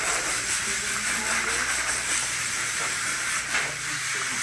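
Steady hiss of rushing air with a low steady hum underneath, even in level throughout.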